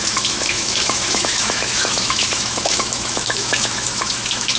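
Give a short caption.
Kitchen faucet running steadily into a sink while hands and forearms are scrubbed under the stream, with small splashes all through.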